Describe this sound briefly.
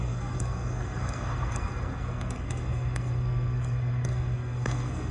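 Pickleball paddles striking a plastic pickleball.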